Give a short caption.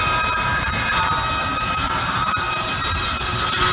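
Large circular saw blade of a Victorian Charles Powis saw bench, belt-driven from a steam traction engine, ripping a long plank pushed through by its roller feed. It gives a loud, steady, high-pitched whine with several held tones over a hiss.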